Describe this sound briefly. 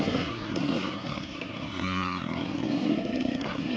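Dirt bike engine ridden hard on a rough trail.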